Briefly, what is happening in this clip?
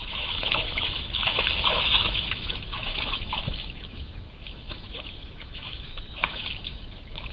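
Sambar deer splashing and sloshing as they wade in a muddy puddle. The splashing is faint with scattered small ticks.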